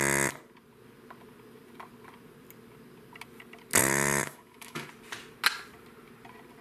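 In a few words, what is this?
desoldering gun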